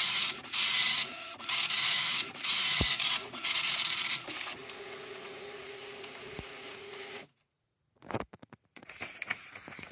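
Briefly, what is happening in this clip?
Panasonic KX-P2135 24-pin colour dot matrix printer printing a test page.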